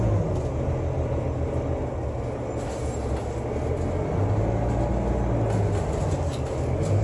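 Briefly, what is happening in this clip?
Cabin sound of a New Flyer D40LF city bus under way: its Cummins ISL diesel and Allison B400 automatic transmission, running without torque-converter lockup.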